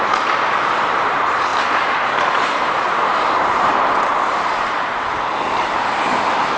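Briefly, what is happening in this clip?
Ice skates gliding and scraping on the rink's ice, with air rushing over the helmet-mounted microphone as the referee skates.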